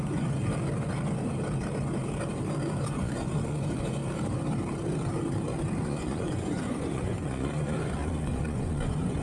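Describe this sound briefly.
Towboat's engine running steadily at low speed while it hip-tows a disabled 40 ft cabin cruiser alongside, a steady low drone.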